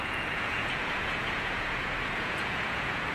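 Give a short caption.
Steady rushing noise with no distinct events.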